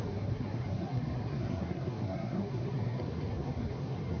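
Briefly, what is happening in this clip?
Inside the cabin of a 2010 NABI 416.15 transit bus under way: its Cummins ISL9 diesel engine and ZF Ecomat six-speed automatic transmission running steadily over road rumble.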